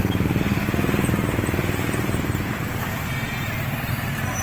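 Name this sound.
motorcycle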